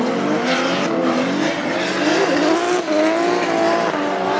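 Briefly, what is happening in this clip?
Drift cars' engines revving up and down hard, with tyres squealing and skidding as two cars slide sideways in tandem through a corner in clouds of tyre smoke.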